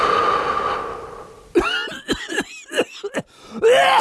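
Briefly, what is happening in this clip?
A person coughing: two long harsh rasps.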